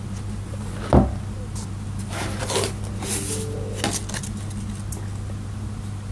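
Hands handling a leather turf football trainer: brief rustling and rubbing noises as it is turned over, with one sharp knock about half a second in, over a steady low hum.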